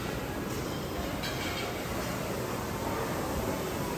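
Steady background din of a busy buffet restaurant, an even, unbroken noise with no clear voices.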